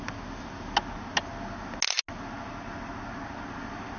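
Steady low rumble of distant city traffic, with a few light clicks in the first second and a half. About halfway, a brief bright hiss-like burst breaks off into a moment of dead silence before the rumble returns.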